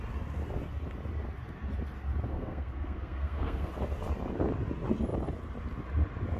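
Wind buffeting the microphone, a steady low rumble, with irregular crackles and rustling as the handheld camera moves.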